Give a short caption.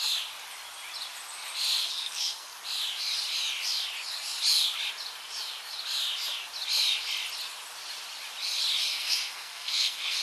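Birds chirping: many short, quick calls in a dense, continuous chorus.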